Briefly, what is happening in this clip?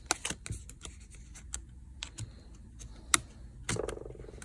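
Plastic pry tool being worked around the edge of a Samsung Galaxy A21's plastic frame.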